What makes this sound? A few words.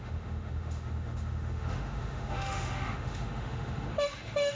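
truck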